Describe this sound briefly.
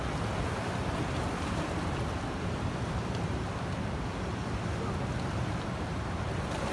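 A fast river rushing and splashing over boulders close by.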